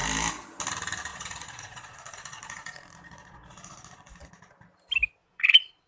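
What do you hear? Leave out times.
Caged kutilang emas (ruby-throated bulbul) calling.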